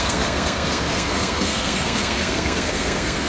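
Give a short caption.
Cars of a mixed freight train (tank cars, gondolas, hoppers) rolling past close by: a steady, loud noise of steel wheels running on the rails.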